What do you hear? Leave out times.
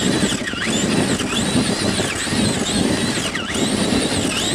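A Traxxas Summit RC truck's brushed 775 electric motor and gear drivetrain whining, the pitch rising and falling with the throttle as it crawls up a dirt and rock pile. It comes in short stop-start bursts.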